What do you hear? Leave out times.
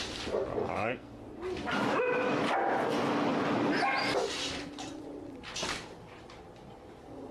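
Dog barking in several separate bouts, broken by abrupt cuts between clips.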